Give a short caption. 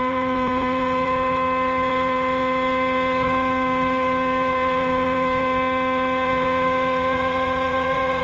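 Electric motor and propeller of a Hawk Sky RC plane in flight, a steady whine with wind rushing over the wing-mounted camera.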